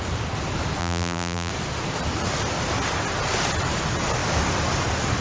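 Floodwater rushing along a flooded street in heavy rain: a loud, steady rush of water noise, a little brighter about three and a half seconds in.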